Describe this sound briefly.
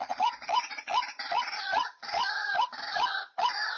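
White-breasted waterhen calling.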